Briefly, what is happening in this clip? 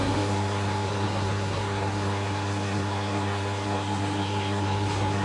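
Elevated metro train heard from inside the passenger car.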